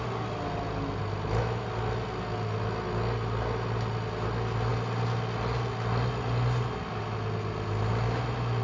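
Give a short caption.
International 955 tractor's diesel engine running steadily at low revs while its crane holds a fertilizer bag over the spreader.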